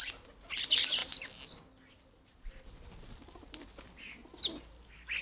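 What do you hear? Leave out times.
European starlings squabbling at a feeder.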